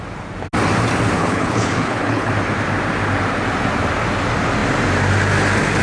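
Road traffic noise, with a motor vehicle's engine growing louder as it passes close and easing off near the end. The sound jumps up suddenly about half a second in.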